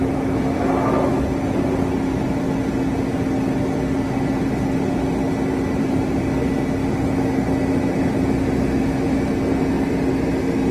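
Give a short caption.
Nomura HBA-110T-R2 CNC horizontal boring mill running with a steady hum.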